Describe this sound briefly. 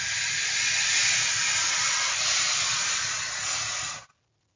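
A large female Burmese python giving one long defensive hiss.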